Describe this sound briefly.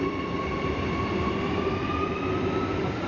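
Adelaide Metro 4000 Class electric multiple unit pulling away from the platform and passing close by. Its electric drive gives a steady whine that rises in pitch as the train gathers speed, over a rumble of wheels on the rails.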